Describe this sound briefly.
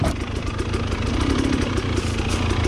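Off-road motorcycle engine running on a trail ride.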